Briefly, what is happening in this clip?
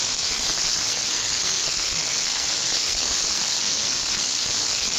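BOPP adhesive tape slitting-rewinding machine running at speed, film feeding over its rollers and being slit and rewound.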